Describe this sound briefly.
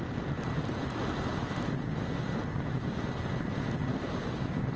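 Wind rushing over the onboard camera's microphone of a flying EasyStar 2 foam RC plane. Under it is the steady drone of its electric motor, a 1400kv motor turning a 7x6 pusher propeller.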